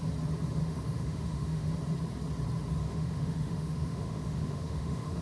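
Gas-fired steam boiler (PB Heat Series 63) running with its burner firing: a steady low drone with a faint thin whine above it, as it builds steam pressure toward 1 psi.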